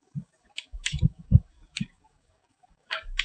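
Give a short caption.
Chalk tapping and scratching on a blackboard as words are written: a few scattered light taps.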